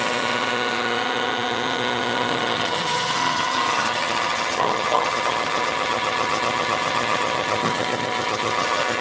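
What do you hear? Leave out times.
Amplified homemade string instrument played with a cordless drill held against its strings: a dense, steady drone of many sustained tones, with a few slow pitch slides and short scrapes.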